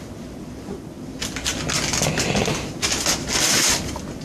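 Crinkling and rustling of handled paper or plastic, in quick crackly bursts that start about one and a half seconds in and go on for close to three seconds.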